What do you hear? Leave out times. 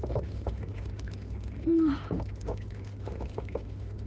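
Small decorative water fountain trickling steadily over faux rock, with a few light clicks of a plastic toy horse being moved against it.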